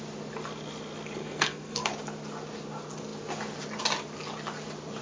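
A few faint clicks and taps over a steady low hum, from a nylon dog harness with plastic buckles being handled and slipped over a small dog's head.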